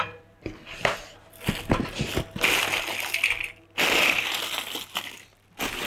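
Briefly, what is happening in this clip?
Clear plastic toy bags crinkling and rustling in bursts as a hand rummages through a box full of them.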